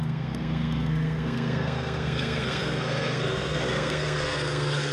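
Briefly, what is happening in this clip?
Avro Lancaster bomber's four Rolls-Royce Merlin piston engines in flight, a deep propeller drone that wavers and pulses.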